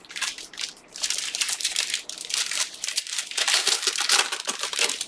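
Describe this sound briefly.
Foil wrappers of Panini Prizm Fast Break basketball card packs being torn open and crinkled by hand, with cards shuffled out and stacked: a continuous loud crinkling that comes and goes with brief pauses.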